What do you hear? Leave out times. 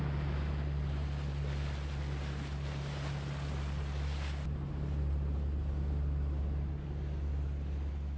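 Mercury 60 hp outboard motor running steadily as a small fishing boat trolls, a low even drone under wind buffeting the microphone and water rushing past the hull.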